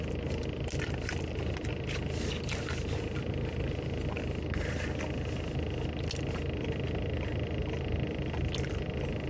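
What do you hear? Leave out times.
Steady hum inside a car.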